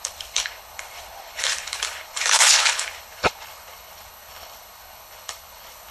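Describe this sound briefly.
Masking tape being peeled by hand off freshly painted car bodywork: a few short crackling rips and clicks.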